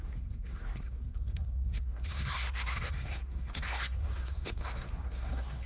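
Scraping and watery splashing as a small hand rake and gloved hands drag mud, grass and twigs out of a clogged roadside drain inlet in shallow floodwater, with a run of short sharp scrapes, a busier patch about two and a half seconds in and two sharp knocks after it. A steady low hum lies underneath.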